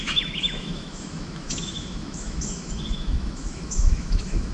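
Birds chirping and trilling over a low rumble, with a few faint knocks.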